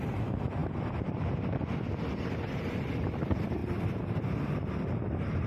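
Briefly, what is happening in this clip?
Wind buffeting the microphone on a moving vehicle at road speed: a loud, steady rushing noise with road and engine noise underneath.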